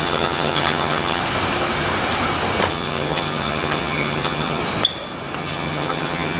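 Steady rumbling background noise with a few light clicks, and one sharper click about five seconds in, after which the hiss briefly drops.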